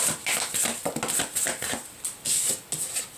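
A tarot deck being shuffled by hand: a rapid run of card flicks that thins out after about two seconds and stops.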